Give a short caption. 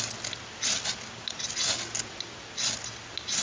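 Ferro rod struck repeatedly with a scraper over birch-bark and old man's beard tinder.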